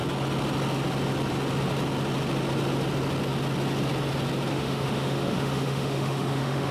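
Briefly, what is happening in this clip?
A helicopter in flight, heard from inside the cabin: a steady, loud drone of engine and rotor with a strong deep hum held at one pitch throughout.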